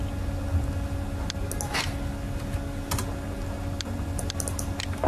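Scattered computer mouse clicks while opening folders, several of them in quick pairs as double-clicks, over a steady low electrical hum.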